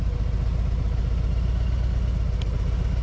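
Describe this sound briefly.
Harley-Davidson Road King's V-twin engine idling steadily with a low, even beat, loud and close.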